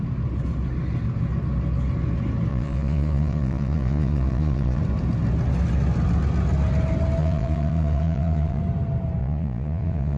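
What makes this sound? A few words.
diesel locomotive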